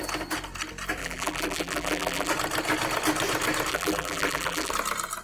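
Vishal sewing machine stitching a zipper tape onto a jacket, a fast, even run of needle strokes that stops just before the end.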